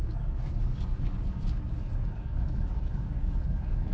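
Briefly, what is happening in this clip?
Steady low rumble of a car's engine and road noise, heard from inside the cabin as the car moves slowly.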